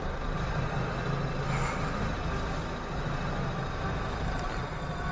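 BMW R1300 GS Adventure's boxer-twin engine running at low speed in second gear, a steady rumble mixed with wind noise on the microphone.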